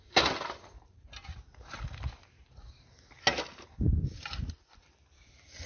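Irregular knocks, thuds and scrapes from hand building work on a shelter. The heaviest thud comes about four seconds in.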